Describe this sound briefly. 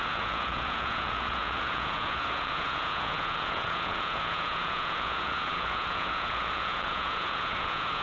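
Racing car's engine running hard, heard from inside the car: a loud, steady mix of engine and rushing wind noise with no break, the engine's pitch only faintly shifting under it.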